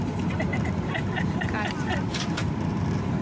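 Steady airliner cabin noise: a constant low rumble of engines and air, with faint voices nearby.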